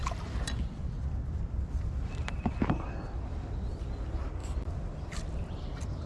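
Small splashes and a few sharp clicks as a crappie is let go back into the creek at the bank's edge, over a steady low wind rumble on the microphone.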